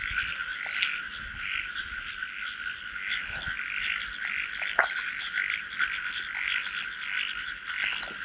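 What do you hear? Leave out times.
A dense night chorus of frogs calling steadily.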